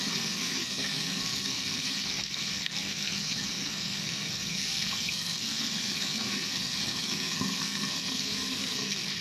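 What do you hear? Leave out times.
Water running steadily from a tap into a sink as face wash is rinsed off the face with the hands.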